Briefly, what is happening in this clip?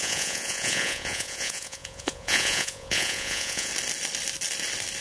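Stick-welding arc from a 3/32-inch Vulcan 6013 electrode at 80 amps DCEN on grey cast iron: a few scattered pops.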